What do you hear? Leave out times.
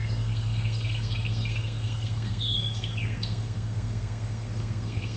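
Songbirds chirping and singing, with many short whistled notes and a few repeated swooping calls, over a steady low hum.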